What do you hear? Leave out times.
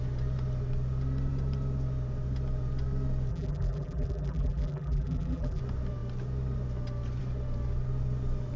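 Jeep Wrangler TJ engine running steadily while crawling a wooded off-road trail, a drone that rises and falls slightly in pitch. A few light knocks and clicks are heard over it.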